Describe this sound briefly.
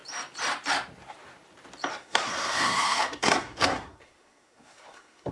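Cordless drill run in a series of short bursts.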